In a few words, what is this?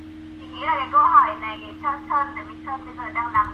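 speech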